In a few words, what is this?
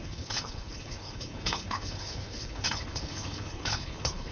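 wok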